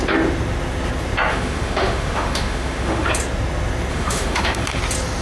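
Scattered light clicks and taps as a bench power supply and amplifier board are handled, over a low steady hum.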